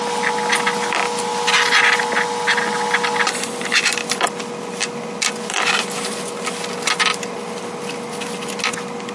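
Scattered small clicks and rustling as wires and metal pin terminals are worked through a rubber harness grommet with needle-nose pliers, over a faint steady hum.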